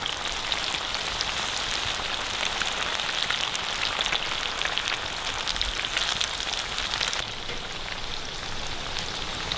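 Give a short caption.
Beer-battered rainbow trout pieces frying in hot oil in a frying pan: a dense crackling sizzle full of tiny pops.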